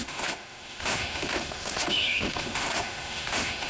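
A sharp knock at the very start, then, from about a second in, irregular scratching and crackling as dry, decayed wood is scraped and picked out of an old pine log.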